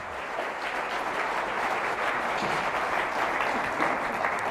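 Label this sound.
applause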